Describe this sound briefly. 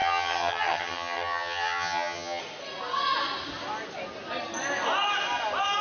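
Basketball game in a gymnasium: a ball bouncing on the hardwood court amid steady shouting and chatter from players and spectators, echoing in the large hall.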